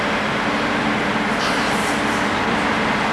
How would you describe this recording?
Platform ambience, voices, trains passing by. Tech Note : Sony PCM-D100 internal microphones, wide position.